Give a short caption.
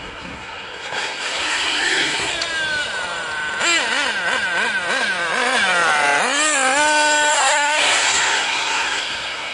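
Nitro engine of a Losi 8IGHT RC buggy geared with a 14-tooth clutch bell, revving up and down in a series of rising and falling whines as the buggy is driven.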